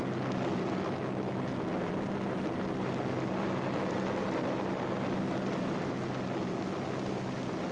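Steady drone of propeller aircraft engines, an even low hum under the hiss of an old film soundtrack.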